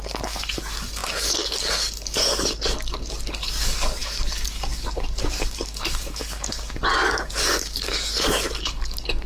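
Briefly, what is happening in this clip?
Close-miked eating of kiln-roasted chicken: biting and chewing, with the meat pulled apart by gloved hands, making a dense run of small clicks and smacks.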